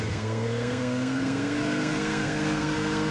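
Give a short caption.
Arctic Cat snowmobile engine under way, its pitch rising and falling as the throttle is worked.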